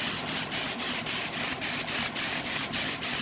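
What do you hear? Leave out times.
Paint being sprayed onto a plastic subwoofer enclosure: a spray hiss that comes in long bursts and stops briefly several times, over a steady mechanical hum.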